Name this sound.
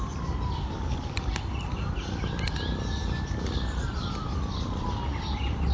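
siren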